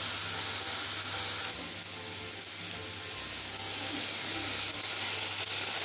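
Breadcrumb-coated tuna cutlets shallow-frying in hot oil in a pan: a steady sizzle with a few faint pops, over a low steady hum.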